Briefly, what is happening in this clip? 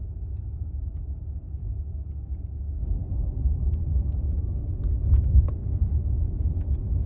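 The low, steady rumble of an overnight highway bus on the road, heard from inside a passenger compartment.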